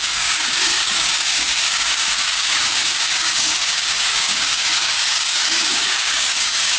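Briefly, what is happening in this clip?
Eggplant and potato pieces sizzling steadily as they fry in hot mustard and regular oil in a metal pot, with faint scrapes of the vegetables being stirred through the spices.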